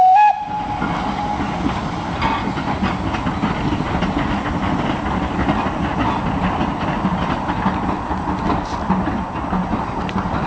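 Steam locomotive whistle gives one short, very loud blast on a single note that steps up slightly. Then a small steam tank engine and its passenger carriages run past with a steady train noise along the track.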